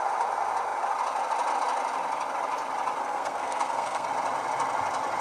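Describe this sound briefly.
Heljan Class 33 model locomotive's DCC sound decoder playing the Sulzer diesel engine sound through its small on-board speaker, running steadily as the loco pulls slowly.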